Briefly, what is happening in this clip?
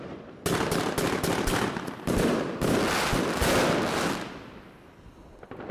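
Evolution Fireworks 'The Golden Age' 160-shot fireworks cake firing.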